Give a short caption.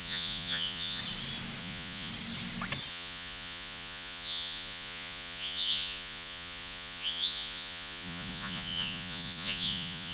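Many small birds chirping and twittering in short calls and trills over a faint outdoor ambience.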